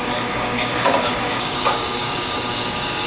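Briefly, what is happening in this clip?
Sounds of a street-food stall: scattered clinks and knocks of utensils and dishes over a steady hum.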